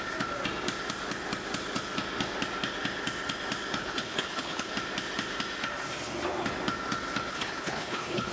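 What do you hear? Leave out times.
A steady rushing noise.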